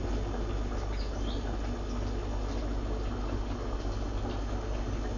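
Fish curry boiling uncovered in a pan: a steady bubbling hiss with a few faint pops over a low steady hum.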